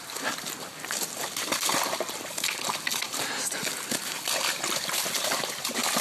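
Springer spaniel moving through boggy mud: irregular squelches and splashes, with a few sharper slaps about two and a half seconds in.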